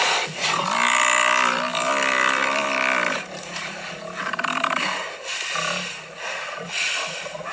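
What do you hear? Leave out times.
Lions attacking an African buffalo, with animal cries and growls.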